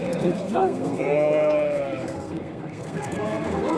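A sheep bleating: one long call about a second in, with people talking over it.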